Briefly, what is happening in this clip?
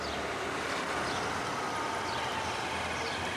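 Steady outdoor street ambience: a rumble of traffic, with short high chirps of birds repeating over it.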